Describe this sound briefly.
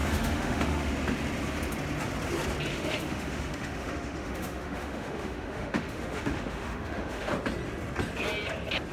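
An EMD GP7 locomotive's 16-cylinder two-stroke diesel runs as it passes close by.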